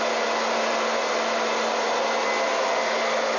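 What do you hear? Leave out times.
Handheld hair dryer blowing steadily on curly hair: an even rushing blow with a constant low hum underneath.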